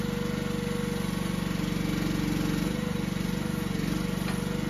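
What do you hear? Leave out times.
AGT H15 mini excavator's small engine running steadily as the boom, arm and bucket are worked on the joystick controls, with a whine whose pitch dips and wavers briefly now and then.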